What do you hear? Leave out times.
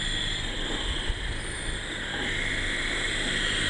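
Electric motors and spinning coaxial rotors of a GT Model QS8006 radio-controlled helicopter whining steadily, the pitch wavering up and down as the throttle changes.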